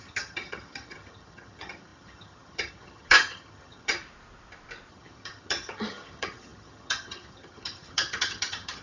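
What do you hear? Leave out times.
Irregular sharp metallic clicks and clinks as the metal parts of a Crest ceiling fan's switch housing are handled and worked loose during removal.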